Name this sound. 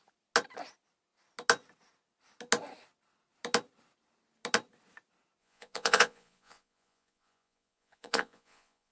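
mallet and chisel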